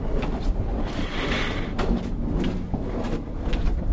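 Footsteps of people walking on a carpeted corridor floor: soft, fairly regular steps, roughly two a second, over a steady low rumble.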